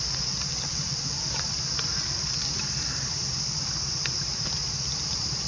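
Steady high-pitched drone of insects over a low rumble, with a few faint clicks.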